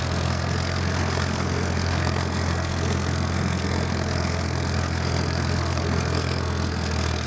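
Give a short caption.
Caterpillar D4 crawler tractor's diesel engine running steadily at an even speed.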